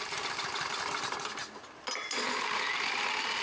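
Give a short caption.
Small carbureted engine with a see-through cylinder head running on jet fuel (mostly kerosene), with a fast, even clatter.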